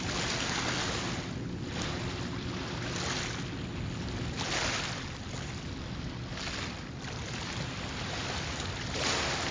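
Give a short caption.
Waterside ambience.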